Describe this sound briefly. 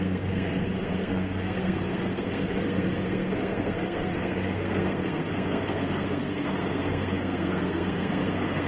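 Kubota combine harvester running steadily: a continuous low engine drone with an even mechanical clatter over it.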